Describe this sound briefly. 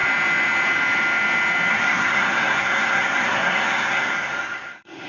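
CNC router spindle running steadily with a high whine as the bit cuts pockets into a board. The sound changes abruptly a few times.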